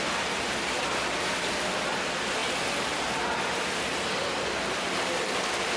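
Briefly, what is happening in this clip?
Steady rush of churning water in an indoor dragon boat paddling tank as the crew paddles hard.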